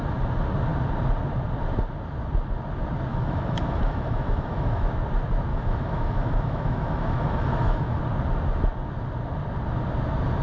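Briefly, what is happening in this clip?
Wind buffeting the microphone of a head-mounted action camera while riding an e-bike, a steady rumble with gusty flutter, under a faint steady tone.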